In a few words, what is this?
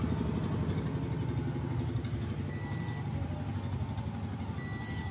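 engine sound effect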